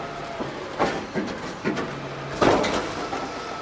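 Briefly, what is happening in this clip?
Automated side-loader garbage truck working a collection route: a steady hydraulic whine under a string of sharp knocks and clangs as the automated arm handles a cart and trash drops into the metal hopper.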